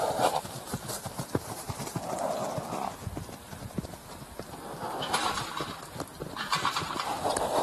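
Hoofbeats of a gaited Peruvian Paso mare moving in a circle on the longe line, a quick, even run of soft footfalls, broken by three short breathy sounds.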